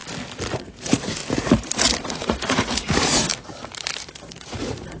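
Packaging crinkling and rustling as hands rummage through a cardboard box of gift items, with irregular sharp crackles that are loudest about two and three seconds in.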